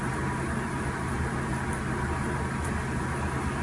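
Steady low droning hum of background noise, with a faint high steady tone running through it.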